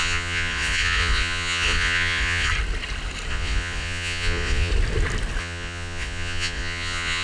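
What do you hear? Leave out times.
Kayak paddle strokes splashing through foamy river water, each stroke a swell of water noise, with water swishing along the hull and a few sharp knocks.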